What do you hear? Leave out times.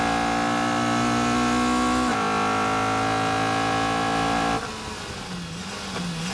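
Caterham R400's four-cylinder engine under hard acceleration, heard from the open cockpit. The revs climb repeatedly and drop sharply at each gear change.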